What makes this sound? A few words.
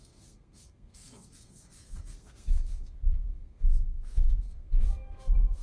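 paper towel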